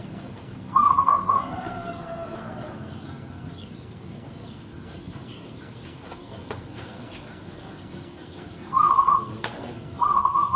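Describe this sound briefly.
Zebra dove (perkutut) cooing.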